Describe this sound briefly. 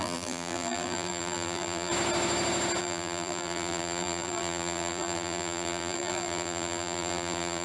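John Deere 6.8-litre six-cylinder diesel engine running, with a high whine over the engine note.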